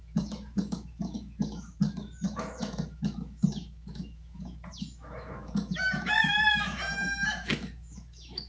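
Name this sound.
rooster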